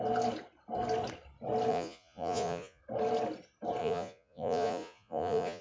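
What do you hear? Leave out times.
Mueller Energy 8 kg top-loading washing machine agitating in its wash cycle.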